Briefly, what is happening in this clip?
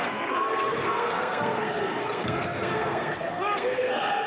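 Basketball bouncing on a hardwood gym floor as it is dribbled, over the echoing chatter of voices in the gym.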